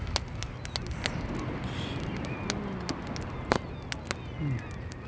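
Wood campfire crackling, with irregular sharp pops and snaps over a steady background hiss.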